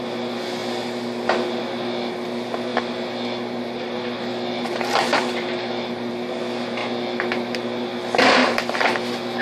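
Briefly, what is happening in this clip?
A steady low electrical hum under a few scattered knocks and rustles as a paper bag of sugar is handled and tipped over a plastic pitcher.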